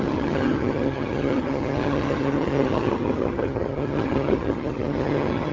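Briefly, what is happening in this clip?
Freight train of flatcars loaded with trash containers rolling past, its steel wheels running steadily on the rails.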